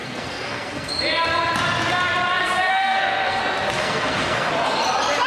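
Football kicked and bouncing on a sports-hall floor, echoing in the large hall. From about a second in, a loud, long, steady pitched tone sounds over the play.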